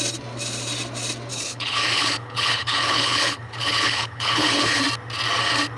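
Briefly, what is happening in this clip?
Wood lathe spinning a hardwood mallet handle while a hand-held turning tool cuts it: a steady motor hum under rough scraping cuts and quick chattering ticks.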